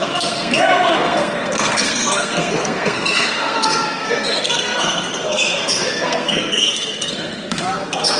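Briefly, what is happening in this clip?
A basketball being dribbled on a hardwood gym floor during live play, with a steady hubbub of shouting players and spectators echoing in the gym.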